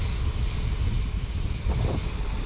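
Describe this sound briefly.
Steady low rumble of wind and road noise over the microphone of a camera riding along on a moving vehicle.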